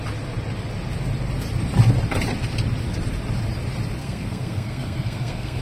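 A car driving slowly, heard from inside the cabin: a steady low engine and tyre rumble, with a thump about one and a half seconds in.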